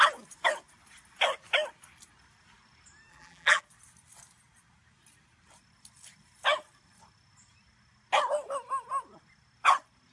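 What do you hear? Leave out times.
Small dog barking in play.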